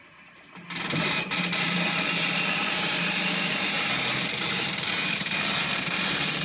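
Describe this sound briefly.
Air-ride suspension on a tube chassis: pressurised air hissing steadily through the valves and air bags.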